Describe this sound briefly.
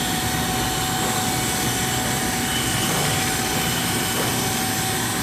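Corded electric hair clippers running steadily with an even hum, cutting hair clipper-over-comb.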